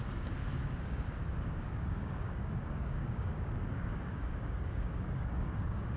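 BAe Avro RJ85 airliner's four Honeywell LF507 turbofans running at take-off power on the take-off roll: a steady, loud low rumble with a wide hiss above it.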